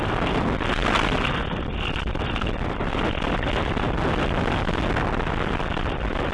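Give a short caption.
Loud, steady wind rushing over the microphone of a skier's camera on a fast downhill run, with the skis scraping over the snow underneath.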